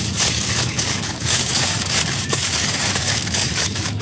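Aluminium foil crinkling and crackling irregularly as it is folded and pressed by hand around a food parcel, over a steady low rumble.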